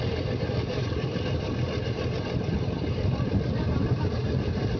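A boat's engine running steadily, a low rough rumble with no breaks.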